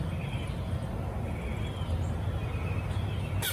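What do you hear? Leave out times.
Steady low outdoor rumble with two quick rising whistle-like calls.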